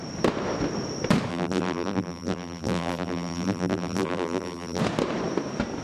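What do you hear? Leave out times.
Fireworks display: aerial shells bursting in quick, irregular succession, sharp bangs over a continuous echoing rumble, with a steady high-pitched tone behind.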